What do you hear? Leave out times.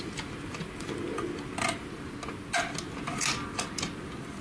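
Irregular sharp plastic clicks and ticks from an HP LaserJet 5L/6L paper pickup assembly worked by hand: the pickup roller is turned and the paper pusher plate tried, to check that the pusher works and the roller turns.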